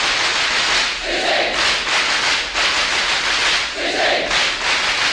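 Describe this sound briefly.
A large crowd cheering and shouting continuously.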